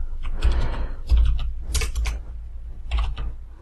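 Computer keyboard typing: a handful of faint, irregularly spaced keystrokes.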